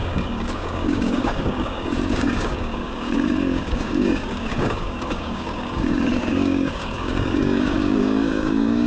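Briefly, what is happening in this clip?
2021 Husqvarna TE250i's single-cylinder two-stroke engine being ridden on trail, the revs rising and falling over and over as the throttle is opened and closed, with scattered clattering knocks from the bike.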